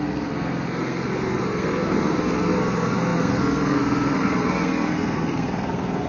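Tokyu 8000 series electric commuter train pulling away, its traction motors humming with several steady tones over the rumble of the wheels on the rails. It grows louder to a peak about three and a half seconds in, then eases a little as the cars roll past.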